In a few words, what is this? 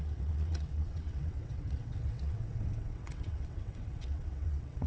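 earbuds case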